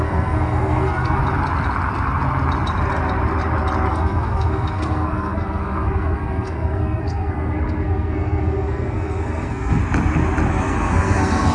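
Steady low rumble of vehicles, with faint scattered ticks in the first half. Near the end a car drives over the railroad crossing close by and grows louder as it passes.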